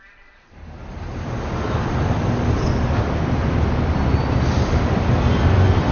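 Loud rumble of a large road vehicle close by, swelling up about half a second in and then holding steady.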